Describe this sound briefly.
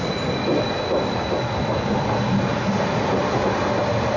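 Stadler FLIRT 3 electric multiple unit pulling out along the platform.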